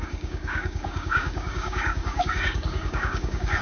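Motorcycle engine running at low speed with a steady throb, and a dog panting rhythmically as it trots alongside.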